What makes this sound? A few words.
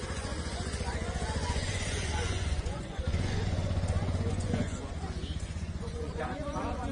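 engine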